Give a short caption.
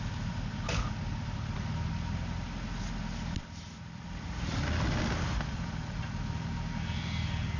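Pickup truck engines running hard under load as a stuck Dodge Ram 1500 is pulled out of snow on a tow rope.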